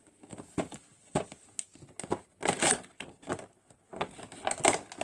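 Cardboard figure box and its clear plastic blister tray being handled and opened: irregular crinkles, scrapes and clicks, louder about two and a half seconds in and again about four and a half seconds in.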